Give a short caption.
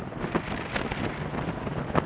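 Wind buffeting a helmet-mounted microphone on a moving Honda VFR1200, with the bike's V4 engine running underneath.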